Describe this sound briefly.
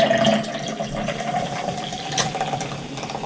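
Dark carbonated soda poured from an aluminium can into a glass.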